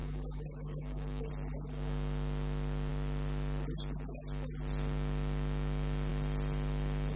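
Steady electrical hum with a buzzing series of overtones, under a loud even hiss of recording static. A man's voice comes through in short stretches near the start, around four seconds in and near the end.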